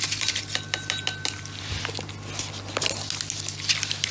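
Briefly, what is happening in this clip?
Cats licking and lapping from bowls on the floor.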